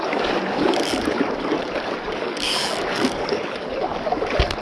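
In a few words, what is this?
river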